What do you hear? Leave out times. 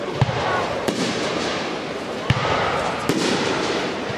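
Fireworks display.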